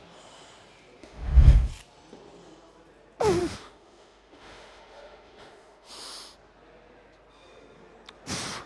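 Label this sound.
breathing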